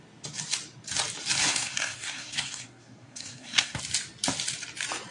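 Small clear plastic bags of diamond painting drills crinkling and rustling as they are handled and set down, in short, uneven spells with brief pauses between.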